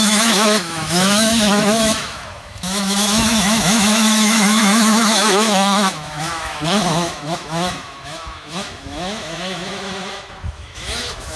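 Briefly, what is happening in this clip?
Small dirt bike engine revving up and dropping back over and over as it is ridden along a woodland trail.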